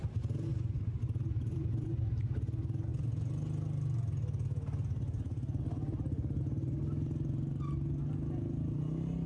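A small engine running steadily close by, a low, even hum with a fast pulse that sets in about half a second in.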